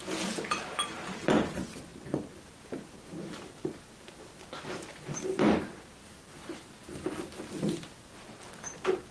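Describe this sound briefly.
Wrenches and steel hydraulic hose fittings clanking and clinking on a wooden workbench while a fitting is tightened onto a hydraulic hose.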